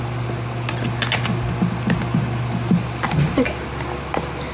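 Light, irregular plastic clicks and taps, several a second, from handling a plastic activator bottle and its cap and stirring slime in a clear plastic tub.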